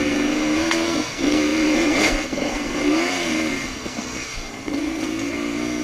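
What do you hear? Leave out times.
Off-road dirt bike engine running under load on a trail, its pitch rising and falling with the throttle.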